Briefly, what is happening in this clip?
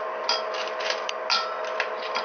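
Oatmeal cookies being handled out of a plastic package and set on a porcelain cake stand: crinkling plastic and a string of light, irregular clicks and taps. A faint steady hum runs underneath.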